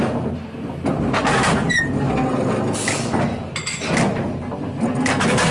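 Heavy metal-forming press running with a steady low hum, with several noisy surges of steel plate grinding and clanking as it is bent over the die.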